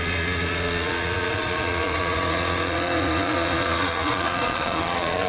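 A modified pulling pickup truck's engine running at high revs under full load as it drags the pull sled. The pitch holds steady and the sound grows louder as the truck comes closer, then the pitch wavers up and down near the end.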